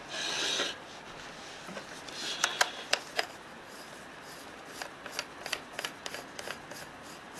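Handling noise from an M42-mount 50mm f/2.8 lens and camera in gloved hands: a brief rub about half a second in, a cluster of sharp clicks a few seconds later, then a run of lighter small clicks.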